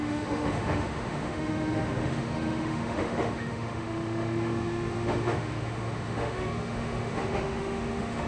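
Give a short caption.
Meitetsu electric local train running, heard from the driver's cab: a motor whine rising slowly in pitch as the train gathers speed, over a steady rumble. The wheels click over rail joints.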